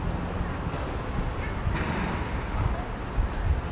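Steady road traffic: cars driving along the street below, a continuous low rumble and tyre noise, with a faint high whine heard twice in the middle.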